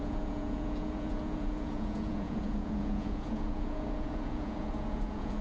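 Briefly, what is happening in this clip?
Solaris Urbino 9 LE electric bus heard from inside while driving: the electric drive's whine sits over road and tyre rumble. The whine holds steady.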